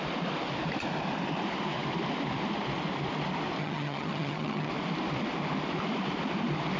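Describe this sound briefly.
Small creek's water running steadily over rocks.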